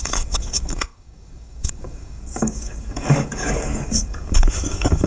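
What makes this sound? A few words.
handling noise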